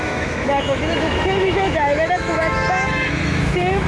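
A vehicle horn sounding as one steady note for about two seconds, starting about one and a half seconds in, over road traffic that rumbles louder near the end.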